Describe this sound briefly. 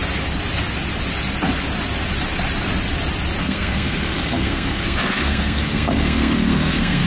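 Shop room ambience: a steady hiss with a constant high whine.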